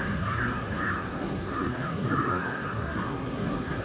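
Crow cawing repeatedly, a steady run of harsh calls about two a second.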